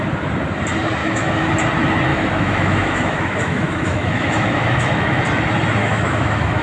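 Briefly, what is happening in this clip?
A Philippine National Railways diesel commuter train running past: a steady rumble with scattered light clicks, over road traffic.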